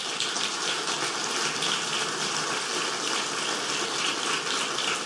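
Lecture audience applauding: steady, dense clapping that begins to fade near the end.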